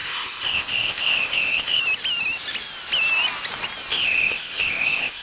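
Homelite XL chainsaw revving again and again while bucking logs. The time-lapse speed-up turns each rev into a quick high-pitched chirp, two or three a second.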